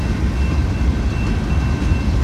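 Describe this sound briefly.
Freight train's hopper and tank cars rolling through a grade crossing: a steady low rumble of wheels on rail, with faint steady high-pitched tones above it.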